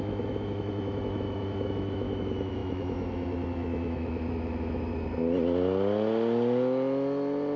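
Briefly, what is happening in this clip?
2007 Triumph Street Triple 675's inline-three engine through a Roads Italia exhaust with dB killer, running at steady revs.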